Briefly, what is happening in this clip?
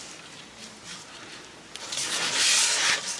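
Paper being handled and pressed down by hand on a tabletop.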